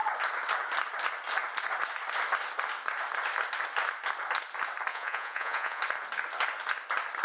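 Audience applauding steadily, many hands clapping, with a brief call from one listener at the very start.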